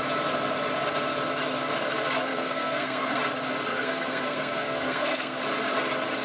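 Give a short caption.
Bench drill press running, its twist bit cutting into a steel flat bar: a steady motor hum under a continuous scraping from the cut.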